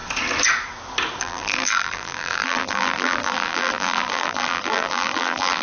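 Japanese-style handsaw cutting the corner off a plywood sheet on a 45-degree diagonal. A few clicks and taps as the saw is set against the guide, then quick, even back-and-forth strokes, about three a second, from about two and a half seconds in.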